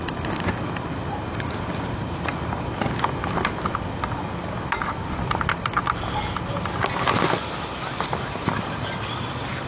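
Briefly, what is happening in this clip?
Low steady hum with scattered faint clicks and knocks from a phone and camera being handled while a call is placed.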